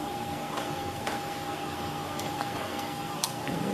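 A few faint, sparse ticks from handling the thread bobbin at a fly-tying vise while thread is wrapped onto the hook, over a steady faint high hum.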